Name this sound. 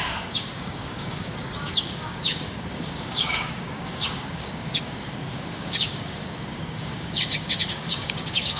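peafowl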